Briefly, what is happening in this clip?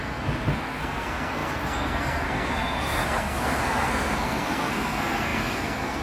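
Steady road traffic of cars and lorries.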